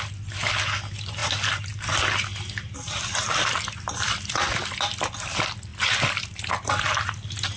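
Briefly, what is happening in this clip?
Wet food being mixed in a pot or bowl: irregular squishing and sloshing with a few sharp clicks, over a steady low hum.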